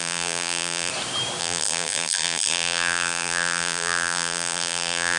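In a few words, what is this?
clicks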